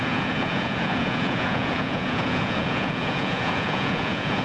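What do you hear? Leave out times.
English Electric Class 50 diesel locomotive passing with its train.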